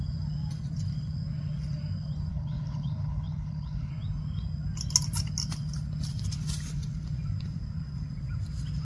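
Outdoor ambience: a steady low rumble with a small bird chirping faintly, short notes about twice a second for a few seconds, then a few sharp clicks about five seconds in.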